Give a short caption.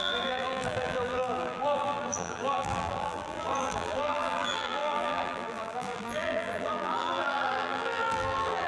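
A handball bouncing on a sports-hall court floor amid players' shouts and calls, all echoing in the large hall.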